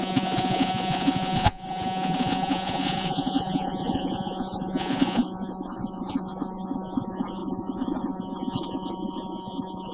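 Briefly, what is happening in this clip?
Bell 206 JetRanger's Allison 250 turboshaft engine running with the rotor turning, heard from inside the cabin; its whine rises slowly and steadily in pitch as the engine winds up after start.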